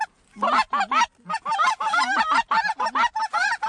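Goose honking and clucking, loud and close, in quick runs of short calls with brief pauses and one short gap near the start.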